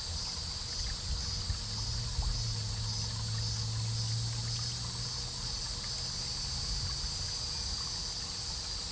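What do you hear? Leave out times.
A steady, high-pitched insect chorus.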